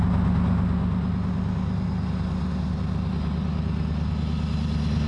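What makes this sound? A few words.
truck engine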